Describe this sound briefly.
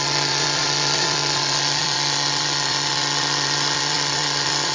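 Small electric motor spinning a homemade magnet-and-coil generator, a converted microwave fan, at steady speed. It gives a constant loud hum with a whine of many overtones that does not change in pitch or level.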